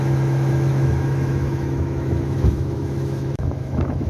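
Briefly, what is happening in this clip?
Mercury outboard motor running steadily at speed, pushing the boat through the water, with wind buffeting the microphone.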